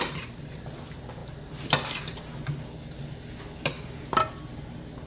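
A metal spoon clinking against a stainless steel cooking pot: four light, sharp clinks spaced over a few seconds, with a faint low hum underneath.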